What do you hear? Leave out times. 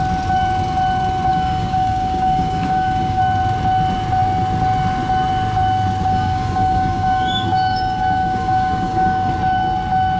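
Railroad level-crossing warning bell ringing steadily in an even, repeating pulse.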